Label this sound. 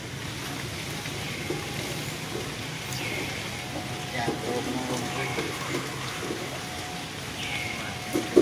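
animal call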